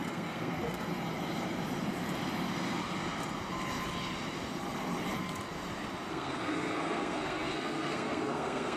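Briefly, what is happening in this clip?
Jet airliner engines running loud and steady as airliners taxi and an Airbus A330-200 climbs out after takeoff. The sound is heard in several clips.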